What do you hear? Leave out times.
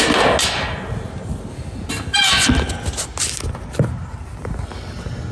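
Scattered sharp clicks and knocks of metal parts and tools being handled at an air-conditioner condenser's electrical panel as a run capacitor is taken out, over a low steady rumble.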